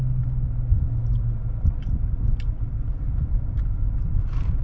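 Sipping a pink strawberry drink through a straw, with small mouth clicks and swallowing sounds scattered through, over a steady low rumble inside a car cabin.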